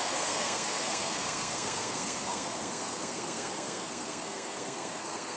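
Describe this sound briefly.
Ocean surf breaking and washing over the shallows.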